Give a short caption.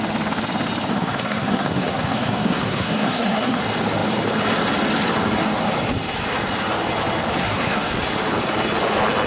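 Sikorsky S-61 firefighting helicopter lifting off and climbing overhead.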